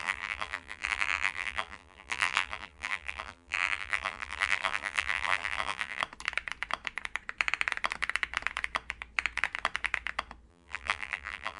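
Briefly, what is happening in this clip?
Fast two-handed typing on a custom mechanical keyboard: an OwLabs SE Jelly Epoch with lubed Holy Boba tactile switches, a polycarbonate plate, full foam and MT3 PBT keycaps, giving a dense run of keystrokes.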